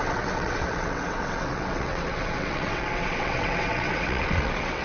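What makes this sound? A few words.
truck engine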